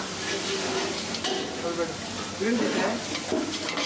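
Food sizzling in a large pan while a metal ladle stirs and scrapes through it, with a few sharp clinks of metal on metal.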